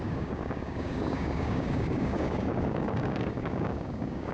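Wind buffeting the microphone on the deck of a moving ship, with the wash of its wake waves breaking on the canal bank; a few short crackles about three seconds in.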